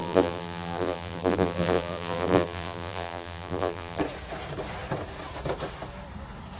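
Footsteps crunching on packed snow, about two steps a second, over a low rumble.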